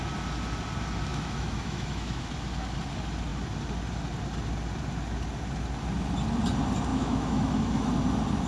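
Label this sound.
diesel engine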